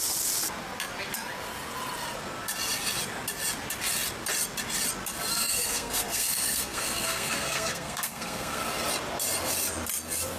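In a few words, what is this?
spatula scraping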